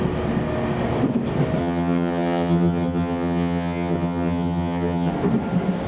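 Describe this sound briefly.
E501 series electric train running and picking up speed, heard from inside the car: the whine of its inverter-driven traction motors rises slowly in pitch over the rumble of the wheels on the rails.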